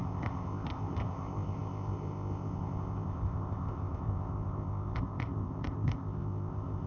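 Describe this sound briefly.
Steady in-cabin road noise of a car driving at motorway speed: a low tyre and engine rumble. Light ticks come and go through it.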